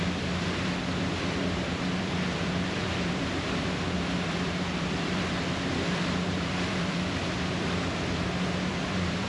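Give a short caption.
A harbour ferry's engines running steadily at cruising speed, a constant low drone, over the rushing churn of water in the propeller wake.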